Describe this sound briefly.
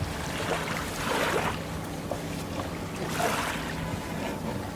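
Steady low hum of a distant ferry's engines carrying across the water.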